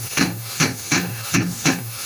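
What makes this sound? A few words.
printer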